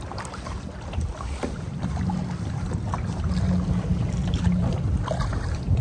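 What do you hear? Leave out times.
Kayak on the water: wind rumbling on the microphone, with scattered small splashes and knocks.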